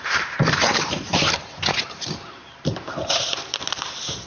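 Paper and cardboard packaging rustling and crinkling in irregular bursts as a glass teapot is unpacked from its box, with a few sharp handling clicks.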